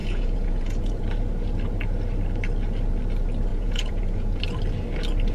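Close-up chewing of battered fried fish, with scattered wet mouth clicks and smacks, over a steady low hum.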